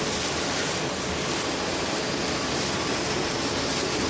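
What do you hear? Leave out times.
Steady hiss of water spraying from a train washing plant's jets as a commuter train passes through.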